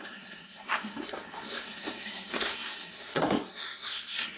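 Hands handling shrink-wrapped cardboard card boxes: plastic wrap crinkling and rustling, with small knocks and one heavier knock about three and a half seconds in.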